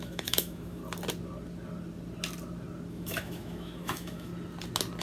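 Plastic specimen collection bag being handled, giving a handful of short, scattered crinkles over a faint steady hum.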